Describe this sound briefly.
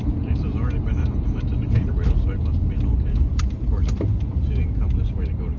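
Steady low road rumble of a car being driven, engine and tyre noise heard from inside the cabin.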